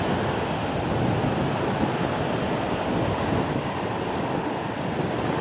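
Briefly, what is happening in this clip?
Aircraft jet engines: a steady rushing roar.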